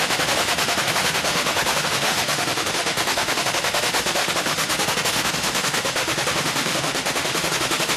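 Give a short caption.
High-voltage electric arcs (artificial lightning) crackling continuously.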